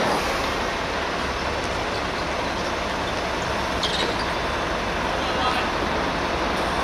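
Steady city traffic noise with faint voices of players on the court.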